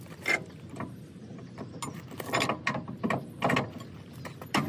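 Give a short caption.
Steel weight distribution hitch hardware clanking and clicking as the passenger-side trunnion spring bar is fitted into its bracket.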